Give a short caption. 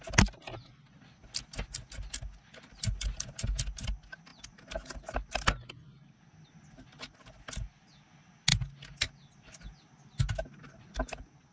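Hand ratchet clicking as bolts are run in on an oil pump, through the holes in its chain sprocket.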